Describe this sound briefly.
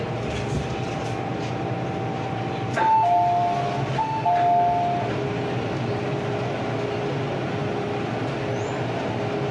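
MTR Island Line M-Train running, heard from inside the car: a steady rumble with a constant whine.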